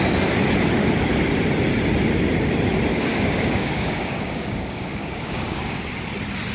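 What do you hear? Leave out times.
Ocean surf breaking and washing up the sand, a steady rush that swells and eases, with wind rumbling on the microphone.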